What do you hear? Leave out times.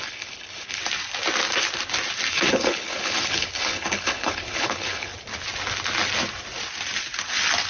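Plastic packing material crinkling and rustling as a shipping box is unpacked by hand.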